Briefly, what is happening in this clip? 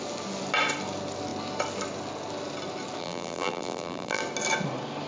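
Metal tongs scraping and clinking against a ridged grill pan and a ceramic plate as grilled vegetables are lifted off. About a dozen short clicks, some with a brief metallic ring, over a steady low hiss.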